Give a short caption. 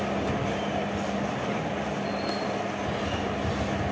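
Steady low background rumble with a continuous low hum, over the faint sound of a pen writing on notebook paper.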